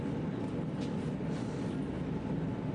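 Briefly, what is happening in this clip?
JR Central KiHa 75 diesel railcar heard from inside the carriage: a steady rumble of the diesel engine and running gear, with a faint steady whine.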